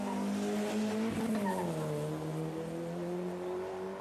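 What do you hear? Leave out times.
Hillclimb race car engine at full throttle.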